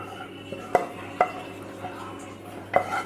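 Serving spoon clinking and scraping against dishes as thick chicken gravy is spooned into a ceramic bowl. About six sharp clinks come at uneven intervals, each ringing briefly.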